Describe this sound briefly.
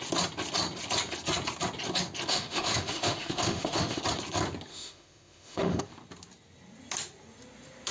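Wooden marking gauge's sharp pins scraped rapidly back and forth along a thin sheet, scoring it through to cut off strips.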